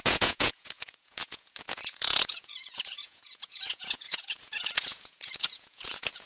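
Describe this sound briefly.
Knife clicking and chopping on a plastic cutting board while slicing meat and chopping garlic.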